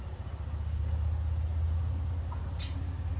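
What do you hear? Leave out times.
A small songbird giving short, sharp high chirps.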